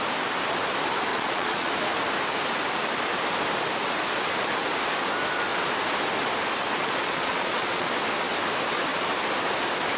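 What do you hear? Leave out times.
Water rushing out of a dam's opened spillway gates, a steady loud rushing.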